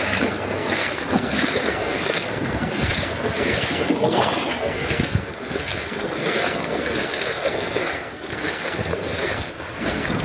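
Floodwater sloshing and splashing in a regular rhythm of about two a second, the sound of moving through water in a flooded street, with wind buffeting the microphone.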